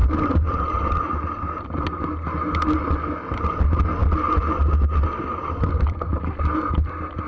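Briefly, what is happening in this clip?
Ride noise from a mountain bike descending rough grassy ground: a steady rumble of wind buffeting over a handlebar-mounted camera, with frequent rattles and knocks from the bumps, and a steady high hum throughout.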